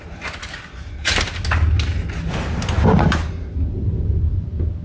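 Handling noises as a cordless driver is set against a screw in a steel strap: scraping and clicking, with one louder knock about three seconds in, then only a faint hum.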